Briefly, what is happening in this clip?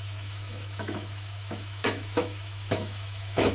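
Wooden spatula stirring brinjal strips in a nonstick frying pan, knocking against the pan several times.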